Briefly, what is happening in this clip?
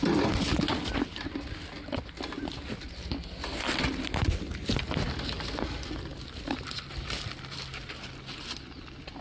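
Lamb eating pellets from a plastic feeder: irregular faint nibbling and nosing in the pellets, with a few louder bursts of animal noise.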